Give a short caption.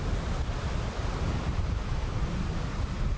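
Sea surf: small waves breaking one after another and washing up a sandy, gritty beach in a continuous loud wash that swells and eases. Wind rumbles on the microphone underneath.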